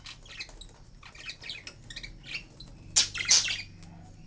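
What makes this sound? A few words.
budgerigar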